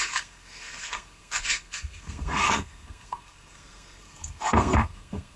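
Wooden bandsaw-box pieces handled on a wooden workbench: several brief scraping rubs, then a louder double knock near the end as a piece is set down on the bench top.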